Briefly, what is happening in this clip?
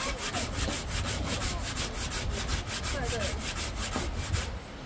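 Hand sawing: quick, even rasping strokes of a saw.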